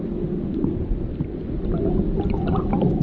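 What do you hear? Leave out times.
River water heard underwater through a submerged GoPro: a low, muffled rumble of the current with scattered small clicks and ticks.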